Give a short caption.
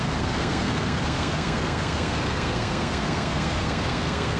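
Steady rush of wind over the microphone of an AutoGyro MTOfree open-cockpit gyroplane in flight, with a low, even engine drone underneath.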